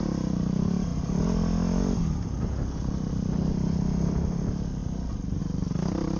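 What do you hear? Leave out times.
Dirt bike engine running under way on a dirt trail, its pitch rising and falling with the throttle and gear changes. Wind rushes over the helmet-mounted microphone.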